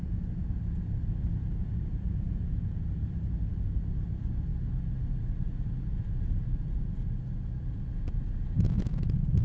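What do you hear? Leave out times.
Cessna 172 gliding in with its engine at idle, a steady low rumble of engine and rushing air.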